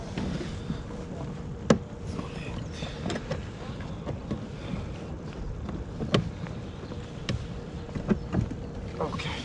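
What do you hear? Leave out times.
Irregular knocks and clatters of gear being handled aboard a fishing kayak, over a steady bed of water noise around the hull.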